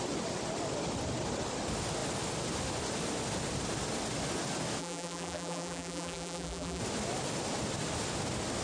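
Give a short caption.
Waterfall pouring down a rock face into a plunge pool.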